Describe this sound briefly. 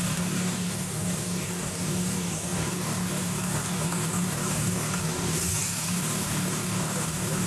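Porsche 997 GT3 RS Mk2's naturally aspirated flat-six idling through a Cargraphic aftermarket exhaust, freshly started. It dips briefly.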